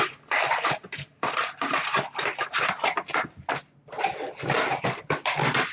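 Cardboard hockey card box and its foil card packs being torn open and handled: a quick, irregular run of crinkling, ripping and rustling.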